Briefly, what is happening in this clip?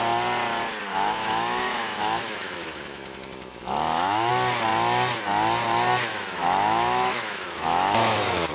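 Small petrol engine of a Hecht multi-function pole hedge trimmer, revving up and down in repeated throttle bursts, sagging toward idle between them, as the extended cutter bar trims a tall hedge.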